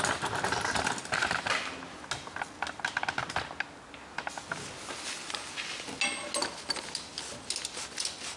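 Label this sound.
ratchet wrench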